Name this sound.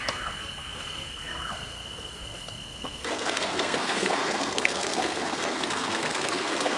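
stream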